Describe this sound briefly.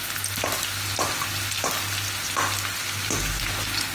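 Shredded cabbage and carrot sizzling in hot oil in a non-stick frying pan.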